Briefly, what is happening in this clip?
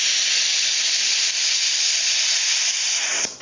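ArcCaptain Cut 55 ProLux plasma cutter cutting 10-gauge steel at 40 amps.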